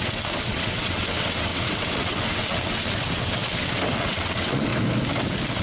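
Rain and wind hitting a moving vehicle, with steady road rumble underneath.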